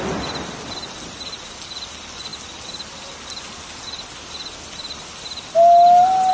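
Wolf howling. A howl ends just at the start, and a new long, steady howl on one pitch begins suddenly about six seconds in. Between them, faint chirps repeat about twice a second.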